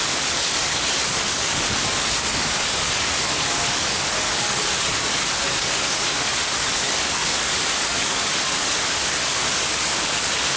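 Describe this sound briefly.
Steady, even hiss spread across all pitches, unchanging throughout, with a few faint short tones here and there.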